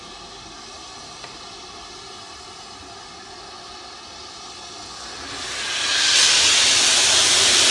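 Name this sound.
steam locomotive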